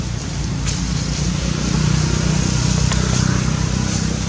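A motor vehicle's engine running steadily as a low rumble, growing louder about two seconds in.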